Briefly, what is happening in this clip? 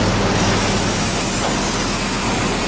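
Commercial stainless-steel nut chopping machine running while chopping nuts: a steady, even noise over a low electric-motor hum.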